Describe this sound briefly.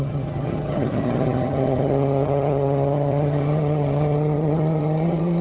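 Subaru's flat-four engine running hard on a race track, with wind rush.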